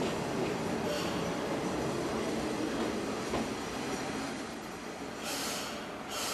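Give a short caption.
HSOR-100 diesel railcar pulling into a station and braking to a stop: the engine and wheels on the rails grow steadily louder as it draws alongside, with a couple of sharp clacks over rail joints early on.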